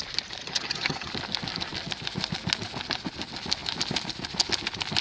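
A lidded bait tub of groundbait mixed with soaked pellets, casters and hemp being shaken up, giving a quick, irregular rattling.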